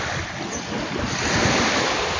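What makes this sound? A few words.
surf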